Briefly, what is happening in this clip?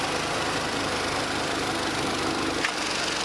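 Tracked snowblower with a four-stroke Mitsubishi engine running steadily under load while its auger and impeller throw snow out of the chute, a dense rushing noise over the engine note.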